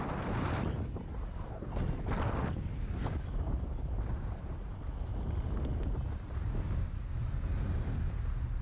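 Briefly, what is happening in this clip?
Airflow buffeting a paraglider pilot's camera microphone in flight: a loud, low rumble that swells and eases in gusts.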